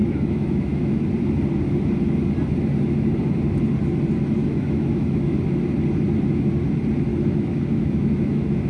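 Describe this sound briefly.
Airliner cabin noise while taxiing: a steady low hum of the aircraft's engines and rolling, heard from inside the cabin, with a few constant tones and no change in level throughout.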